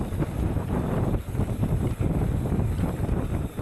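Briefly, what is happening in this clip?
Wind buffeting the microphone during a fast downhill bicycle run, a heavy rumbling rush, mixed with frequent knocks and rattles from the bike over rough trail.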